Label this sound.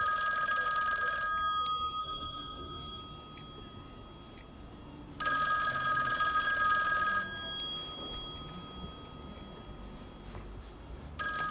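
telephone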